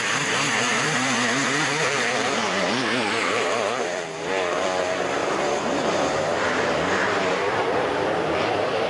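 Several motocross sidecar outfits' engines revving hard. Their pitch wavers up and down rapidly as the throttles are worked over the bumps.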